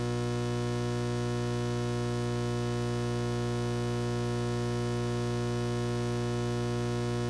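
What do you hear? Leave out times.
Steady electrical mains hum, low and buzzy with many overtones, at a level as loud as the surrounding speech.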